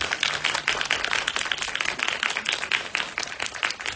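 An audience applauding, with many people clapping at once without a break.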